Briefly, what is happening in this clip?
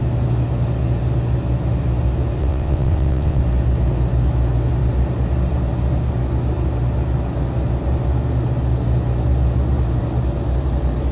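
Dash 8-100 turboprop engines and propellers droning, heard inside the cabin beside the propeller: a loud, steady low hum with a deep, even propeller tone.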